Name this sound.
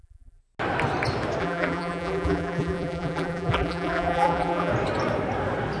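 basketball game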